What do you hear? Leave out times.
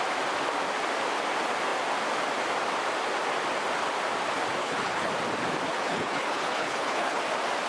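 River rapids: whitewater rushing steadily over rocks at a small falls.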